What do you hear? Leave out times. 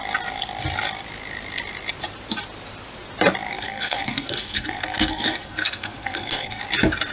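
Paper plates and a plastic glue bottle handled on a tabletop: scattered light taps, clicks and rustles as plates are set down and pressed together.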